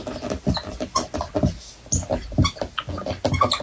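Dry-erase marker writing on a whiteboard: a faint, irregular run of short squeaks and taps as the letters are drawn.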